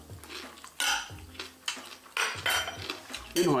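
Metal cutlery clinking and scraping on plates, with a few sharp clinks about a second in and again about two and a half seconds in.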